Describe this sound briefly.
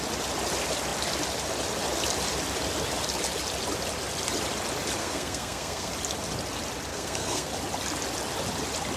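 Steady rush and splash of water as a cargo ship's bow wave runs along the hull, with a low steady rumble underneath and a few brief louder splashes.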